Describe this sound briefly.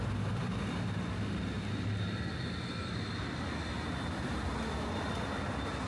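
Road traffic on a wide city road running continuously.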